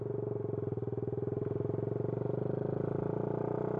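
Yamaha Sniper Classic 135's single-cylinder four-stroke engine, fitted with an aftermarket DSK CDI, running under way as the motorcycle rides along. The engine note is steady, growing louder over the last second or so.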